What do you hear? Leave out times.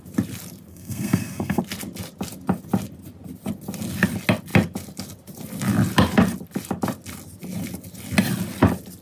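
Spatula folding chopped vegetables into a thick batter in a stainless steel bowl: wet stirring with irregular knocks and scrapes of the spatula against the bowl.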